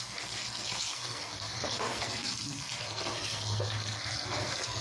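Tap water running in a thin stream onto cooked macaroni in a plastic colander in a steel sink, a hand stirring the pasta under it to rinse it; the sound is a steady splashing.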